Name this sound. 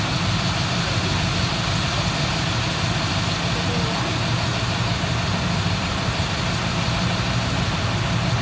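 bus engine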